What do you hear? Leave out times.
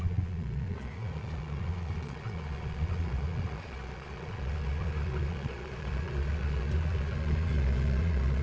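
Diesel engine of a small crawler bulldozer running steadily as it pushes soil, now and then dipping briefly in pitch and level as the load changes.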